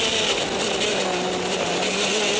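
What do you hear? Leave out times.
Kart engine running hard on track, its pitch climbing and falling with the throttle.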